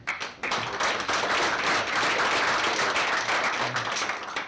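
Audience applauding: dense clapping that builds within the first second, holds, and dies away just before the end.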